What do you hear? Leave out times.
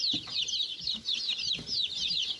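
A flock of young chicks peeping all at once, a dense, unbroken chatter of short, high, falling cheeps, excited by a treat of cottage cheese they are pecking at. A few dull thumps sound underneath.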